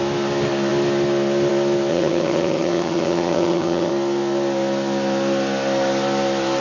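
Light pro stock pulling tractor's engine running loud and steady, holding a nearly constant pitch.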